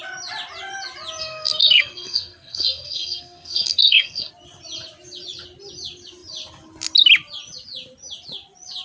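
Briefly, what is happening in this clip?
Prenjak (prinia) singing: a fast, steady run of short, high chipping notes.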